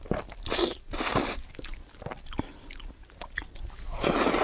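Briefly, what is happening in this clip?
Close-miked eating of thick saucy noodles.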